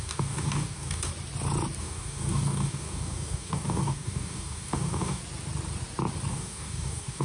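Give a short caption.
A mother cat purring quietly while nursing her newborn kittens.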